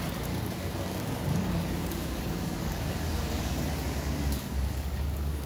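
Meat strips sizzling on a hot flat-top griddle with a steady, rain-like hiss, as metal spatula and knife toss and scrape them, giving a few light clinks and a short ringing clink near the end.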